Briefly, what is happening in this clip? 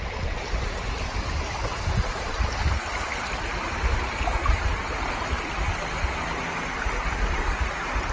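Shallow stream flowing over stones and gravel, a steady rushing and babbling, with irregular low rumbling underneath.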